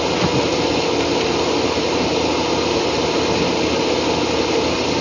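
Steady mechanical hum with a constant droning tone, unchanging throughout.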